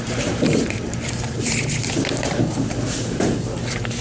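Trading cards and plastic packaging being handled: faint rustling with a few sharp clicks, over a steady low hum.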